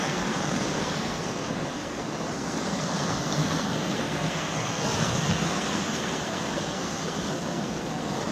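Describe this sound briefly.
Ocean waves washing and foaming over a rock shelf at the edge of a rock pool.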